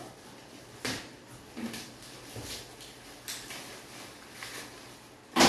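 Plastic-bagged tubs being handled and unwrapped in a cardboard box: scattered crinkling rustles and light knocks, with one louder rustle near the end.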